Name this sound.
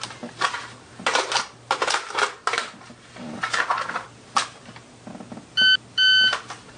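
shot timer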